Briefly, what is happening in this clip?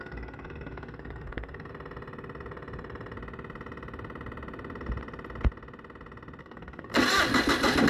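Onan 8000-watt diesel RV generator being started.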